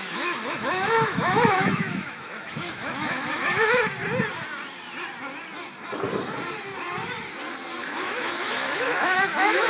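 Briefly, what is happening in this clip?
1/8-scale RC off-road buggies racing, several small engines revving at once.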